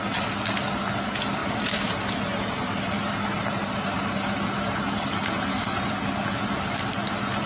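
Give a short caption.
A pot of meat stew simmering on a gas stove, over a steady low hum.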